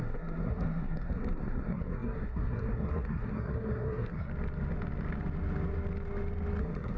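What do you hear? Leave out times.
Datsun 260Z/280Z race car's straight-six engine under load at track speed, heard from inside the stripped, caged cabin. The revs climb and drop back several times as the car is driven.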